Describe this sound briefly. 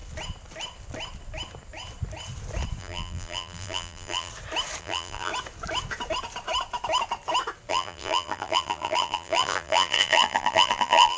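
White-breasted waterhen (ruak-ruak) calling.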